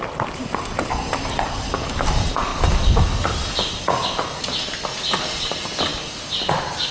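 Appaloosa horse's hooves clip-clopping on brick paving at a walk, an irregular string of sharp hoof strikes as it is led along.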